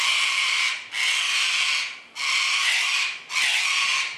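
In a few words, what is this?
cockatoo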